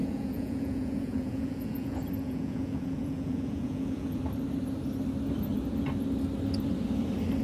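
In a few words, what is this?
excavator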